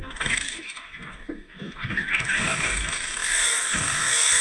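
Mechanical clicking and whirring of a big-game trolling reel as the rod is worked. From about halfway it is joined by a steadily rising hiss of water rushing past the boat.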